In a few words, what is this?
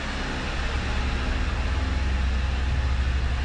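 car engine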